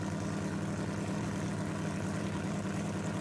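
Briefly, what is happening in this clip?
Drag-race Chevrolet Camaro engine held at steady revs on the starting line.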